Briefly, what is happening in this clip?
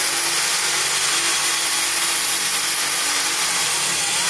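Corded electric drill running steadily under load, its water-wetted bit grinding a valve hole through the wall of a thick glass jar. The water keeps the glass from heating up and cracking.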